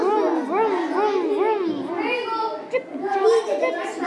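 High-pitched children's voices: for about the first two seconds a voice rises and falls in quick repeated swoops, about two a second, followed by broken, chattering talk.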